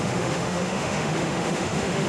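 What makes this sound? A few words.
train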